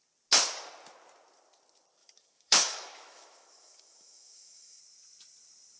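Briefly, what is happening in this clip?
Glock 21 Gen 4 pistol firing .45 ACP 230-grain rounds.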